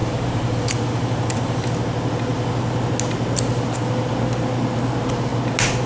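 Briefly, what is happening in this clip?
Small steel jewelry pliers clicking as they grip and bend copper wire.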